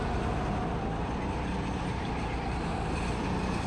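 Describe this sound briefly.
Go-kart driven at speed through a series of corners, its motor pitch rising and falling again and again as it accelerates out of bends and backs off into them. A steady rumble runs underneath.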